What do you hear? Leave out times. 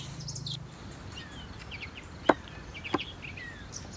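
Songbirds chirping and calling in woodland: many short, high calls scattered throughout.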